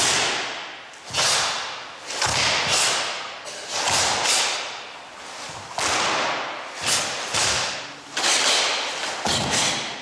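Karate gis snapping and bare feet stamping on a wooden dojo floor as a group performs kata techniques in unison: about a dozen sharp snaps, some in quick pairs, each ringing out in the hall.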